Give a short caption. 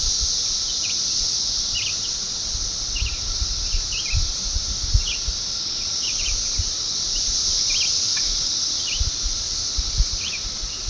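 A chorus of insects.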